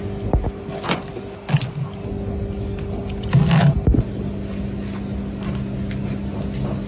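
Cooked beef pieces handled wet and dropped into a plastic colander: a few soft slaps and knocks, the loudest cluster about three and a half seconds in. A steady low hum runs underneath.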